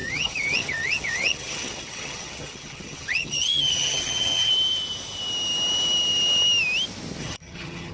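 High whistling over the noise of a running boat and water: a quick run of rising-falling chirps, about three a second, then one long held whistle that bends up at its start and end. Near the end a cut brings in a steady low engine hum.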